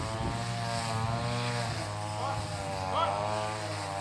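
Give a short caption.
Handheld string trimmer engine running, its pitch rising and falling as it is swept through the grass.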